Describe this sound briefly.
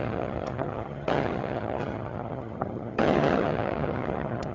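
Fireworks bursting.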